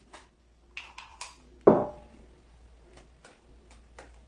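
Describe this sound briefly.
Scattered light clicks and taps of a plastic spatula against a bowl and a metal cake ring while cream is spread between sponge layers.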